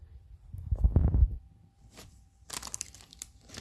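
A perfume box's packaging being torn open by hand: a loud low handling bump about a second in, then crinkling and tearing of the wrapping near the end.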